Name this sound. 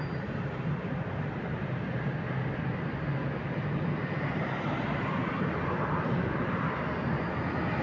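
electric locomotive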